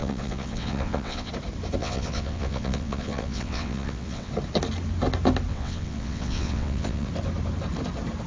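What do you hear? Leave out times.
Scattered small taps and scratches of ink being dabbed and worked onto the painting surface, over a steady low hum.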